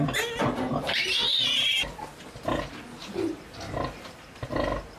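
Newborn piglets squealing and grunting. About a second in, one piglet gives a loud, shrill squeal lasting about a second, followed by short, scattered grunts.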